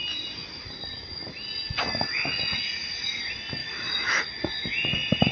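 Insects calling: a steady high drone, with repeated higher calls that swell and hold for about a second each. A few sharp knocks come about one and a half seconds in and in a quick cluster near the end.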